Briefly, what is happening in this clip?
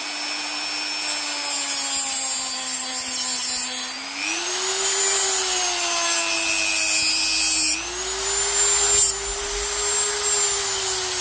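Dremel rotary tool running at high speed and cutting, its whine wavering in pitch under load with a grinding hiss, used to cut the old cells out of a Milwaukee M18 battery pack.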